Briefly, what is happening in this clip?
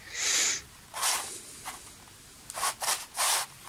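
Plastic pieces of a 3D-printed Spartacus dodecahedron twisty puzzle scraping and clicking as its faces are turned by hand: several short rasps.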